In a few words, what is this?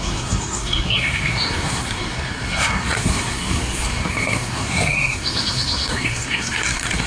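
birds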